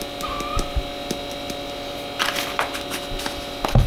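Spice containers handled on a kitchen counter: a few light clicks of caps and lids, and a sharper knock about four seconds in, over a steady electrical hum.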